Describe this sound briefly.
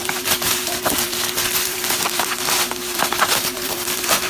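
Packing materials crinkling and rustling as they are handled.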